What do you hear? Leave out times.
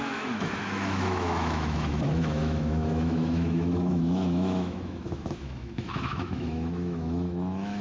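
BMW E36 320i rally car's straight-six engine driven hard past the microphone. The pitch climbs under acceleration and drops at gear changes and braking, with some tyre noise.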